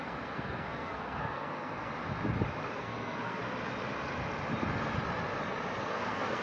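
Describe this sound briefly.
Road traffic: cars driving around a roundabout on a wet road, engines and tyres.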